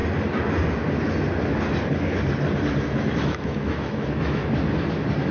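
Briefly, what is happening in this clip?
Freight train cars rolling past, covered hoppers and tank cars, their wheels clacking over the rail joints in a steady loud rumble.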